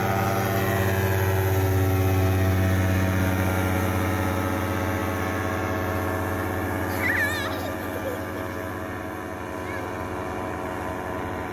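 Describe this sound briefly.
Fresh Breeze Monster 122 paramotor's engine and propeller running under power through the takeoff roll and climb-out.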